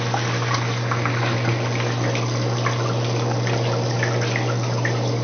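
Wash water from a portable washing machine's drain hose splashing and trickling into a metal sink as the machine drains, with a steady low hum underneath.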